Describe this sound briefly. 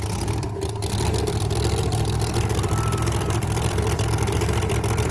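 King Sling monster truck's 1,500-horsepower engine with open zoomie headers firing up.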